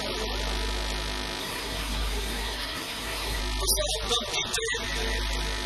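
Steady electrical mains hum from the microphone and sound system in a pause of the recitation, with a few short faint noises about four seconds in.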